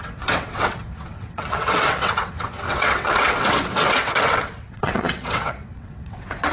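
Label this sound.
TV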